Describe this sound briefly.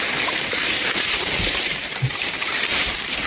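Irregular sloshing and splashing of water in a shallow, muddy stream pool, mixed with rustling of leaves and twigs.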